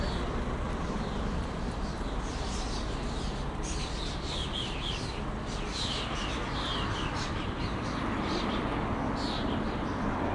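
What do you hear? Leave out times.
Town street ambience.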